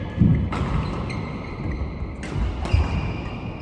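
Badminton rally: two sharp racket strikes on the shuttlecock about a second and a half apart, with shoes squeaking and feet thudding on the court floor between them.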